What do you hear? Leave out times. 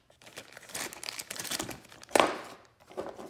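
Plastic zip-top parts bag crinkling and rustling as it is handled and opened.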